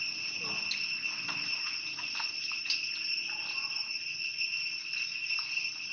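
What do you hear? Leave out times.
Insects droning in a steady high even tone, with faint scattered wet clicks of an infant long-tailed macaque suckling at its mother's nipple.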